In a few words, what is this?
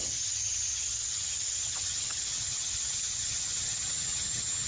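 air valve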